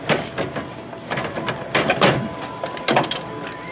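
Hands maneuvering a scanner-scale unit in a checkout counter's stainless-steel well: a handful of sharp knocks and rattles, loudest a little past the middle.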